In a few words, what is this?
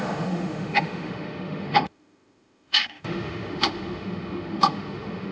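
clock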